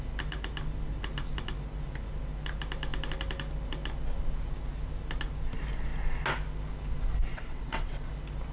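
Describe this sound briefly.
Computer mouse and keyboard clicks while working in a drawing program: scattered single clicks and short runs.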